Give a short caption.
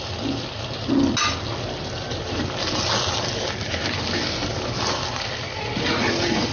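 Stuffed tinda sizzling gently in a clay pot after fresh cream has gone in, while a wooden spatula stirs and scrapes through them.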